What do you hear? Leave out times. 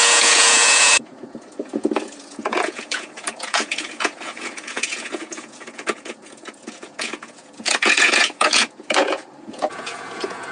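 Plastic parts of an automatic litter box being handled, with clicks and knocks.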